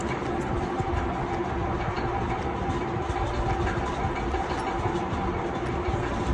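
Electric fan running: a steady rush of air with a constant hum, too much noise.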